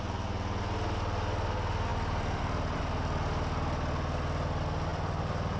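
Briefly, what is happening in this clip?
John Deere 214 garden tractor's single-cylinder engine running steadily.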